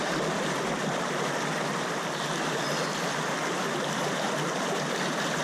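Shallow rocky river flowing: a steady rush of water over stones.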